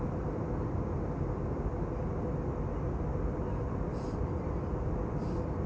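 Airliner cabin noise in flight: the steady sound of the jet engines and rushing air, with a thin steady hum running through it. Two brief faint hisses come about four and five and a half seconds in.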